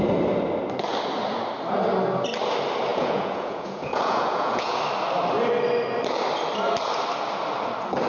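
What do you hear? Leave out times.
Pelota ball being struck by hand and rebounding off the court walls and floor during a rally: repeated sharp, echoing smacks in a large hard-walled hall, mixed with voices from players and spectators.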